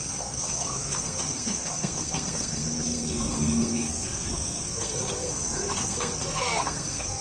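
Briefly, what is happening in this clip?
Steady high-pitched insect chirring in the background.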